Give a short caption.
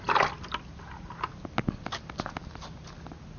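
Small fish handled out of a bucket of water and dropped onto wet concrete.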